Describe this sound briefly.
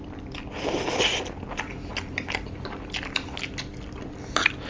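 Close-up eating sounds: crunching bites into crumb-coated fried chicken and chewing, with many sharp crackles from the crisp coating, and noodles being slurped.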